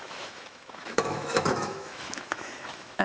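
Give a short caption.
Knocks and clunks from handling a tilt-head stand mixer and its steel bowl after the motor has been stopped.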